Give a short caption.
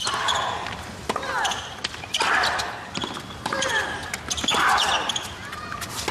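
Tennis rallies on a hard court.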